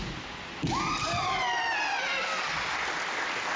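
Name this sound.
kendo bout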